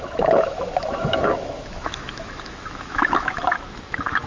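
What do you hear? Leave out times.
Action camera plunging into a river pool.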